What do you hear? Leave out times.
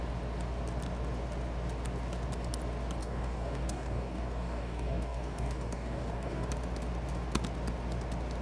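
Computer keyboard keystrokes, scattered clicks with a few louder ones, over a steady low hum.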